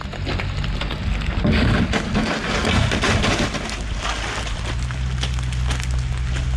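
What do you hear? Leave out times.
A black corrugated plastic culvert pipe is dragged across a muddy gravel driveway and knocks on the ground.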